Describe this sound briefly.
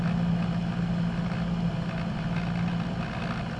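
Single-engine light aircraft's piston engine and propeller droning steadily in flight, heard from inside the cockpit.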